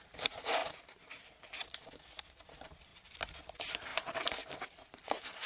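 Plastic battery case being handled and pressed together around a cylindrical lithium-ion cell: scattered small clicks and scrapes of plastic, the sharpest about one and a half seconds in.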